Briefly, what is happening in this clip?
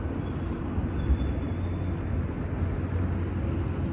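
City street traffic: a steady low rumble of passing cars and buses, with a few faint short higher tones and clicks over it.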